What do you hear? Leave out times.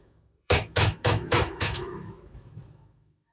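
Hammer tapping at the motor end of a Lexpure RO booster pump to knock the casing loose so the pump can be opened: a run of four quick sharp strikes, a short pause.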